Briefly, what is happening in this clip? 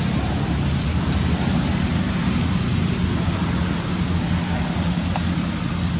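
Steady outdoor background noise: a low rumble with an even hiss over it and a few faint clicks, with no calls from the monkeys.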